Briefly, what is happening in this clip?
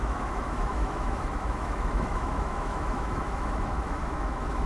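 Steady road noise of a car driving in traffic: a continuous deep rumble with a faint hum above it.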